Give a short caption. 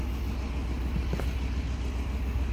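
EMD GP38 diesel locomotive's V16 two-stroke engine running with a steady low throb, growing gradually louder as the locomotive approaches.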